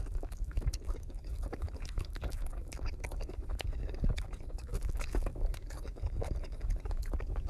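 Close-miked chewing of breaded fried chicken dipped in ranch dressing: a loud, dense run of wet mouth sounds and sharp crunchy clicks.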